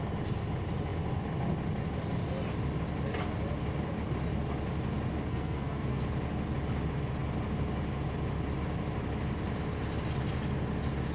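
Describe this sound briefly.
Cummins ISL9 diesel engine of a NABI 40-SFW transit bus, heard from inside the bus, running steadily. A few brief hisses come through over it.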